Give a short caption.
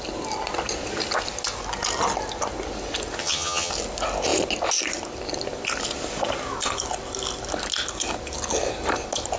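A person chewing and smacking through a mouthful of yam and owo stew, with frequent irregular sharp wet mouth clicks.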